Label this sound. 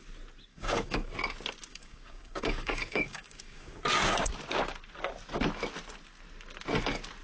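pickaxe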